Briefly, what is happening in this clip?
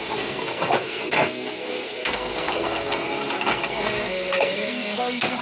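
Onion, garlic and tomato sautéing in a metal pan, with a utensil stirring and scraping against the pan. Several sharp clicks of the utensil on the pan stand out over a low sizzle.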